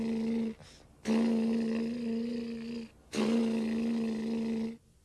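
A boy imitating a car engine with a lip-buzzing "brrrm" held at a steady pitch. One buzz ends under a second in, then come two more of about two seconds each, with short breaks between them.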